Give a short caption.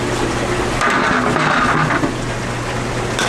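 Steady splashing and bubbling of water in a live-fish tank over a low pump hum, with water running off a dip net. A few short slaps and knocks as a large yellowtail flaps in the net.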